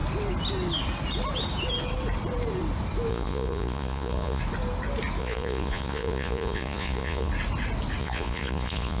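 Mallard hen giving a series of short, soft quacks, about two a second, that stop about seven seconds in. Faint high peeps from her ducklings sound about a second in.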